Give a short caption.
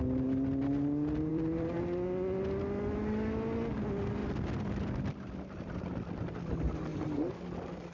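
Kawasaki inline-four motorcycle engine running under the rider, its pitch climbing in long pulls of acceleration and dropping back several times as the throttle is rolled off or the gear changes.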